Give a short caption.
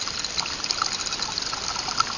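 Heard underwater: scuba divers' exhaled breath bubbling from their regulators, coming in several separate bursts over a steady faint hiss.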